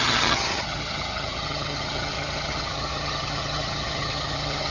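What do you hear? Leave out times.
Engine of a walk-behind power reaper running steadily under load while cutting crop.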